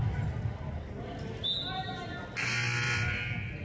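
A basketball thumps on the hardwood floor, a referee's whistle blows briefly about one and a half seconds in, and the scoreboard buzzer then sounds for nearly a second.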